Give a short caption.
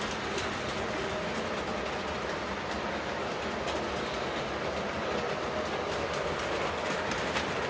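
Lionel O-gauge model trains running on three-rail track.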